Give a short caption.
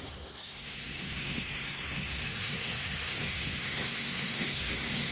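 Steam hissing steadily from a Hunslet quarry steam locomotive as clouds of it escape low around the cylinders.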